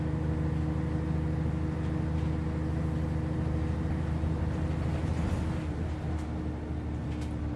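Scania N113CRB bus's rear-mounted 11-litre six-cylinder diesel engine running steadily as the bus drives along, heard from inside the passenger saloon.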